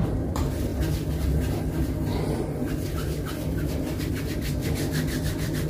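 Palms rubbing together as they roll soft mashed-yam croquette mixture into logs: a faint hissy rubbing that becomes quick, rhythmic strokes in the second half, after a soft knock just after the start.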